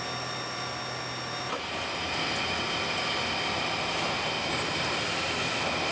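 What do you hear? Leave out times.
CNC lathe cutting a metal workpiece: steady machine noise with several whining tones.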